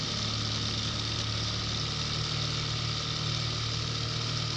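Boat outboard motor running at trolling speed, throttled up a little: its steady hum gets louder just after the start and its note rises about two seconds in.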